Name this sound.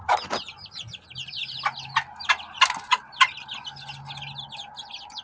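chicks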